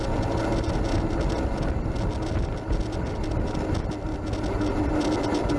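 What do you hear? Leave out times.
Road noise from a Max II 6x6 amphibious ATV being flat-towed on a tow bar over pavement: a steady rolling rumble with frequent small rattles and knocks from the towed vehicle's body and frame.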